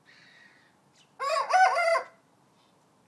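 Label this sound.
rooster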